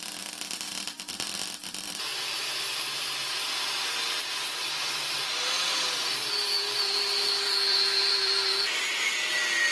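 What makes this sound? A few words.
welder, angle grinder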